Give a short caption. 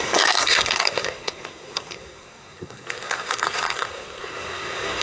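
A car tyre crushing a plastic blister pack of ping-pong balls.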